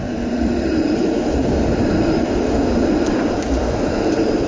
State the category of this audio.
Soundscapes > Urban